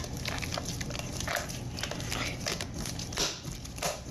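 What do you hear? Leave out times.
Sticky store-bought slime, worked up with shaving cream and activator, being kneaded and squeezed by hand: a run of irregular wet crackling pops and squishes.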